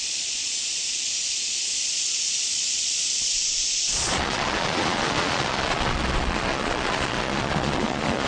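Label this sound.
nature ambience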